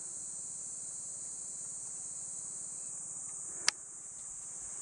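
Insects droning steadily in a high, continuous chorus, with one sharp click a little past three and a half seconds in.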